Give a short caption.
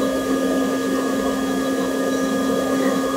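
Steady hum and soft whir of an iMac G3 running, its hard drive busy as the disks are being formatted.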